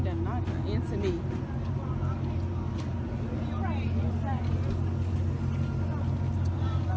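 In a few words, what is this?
engine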